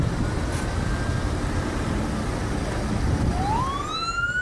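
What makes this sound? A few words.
siren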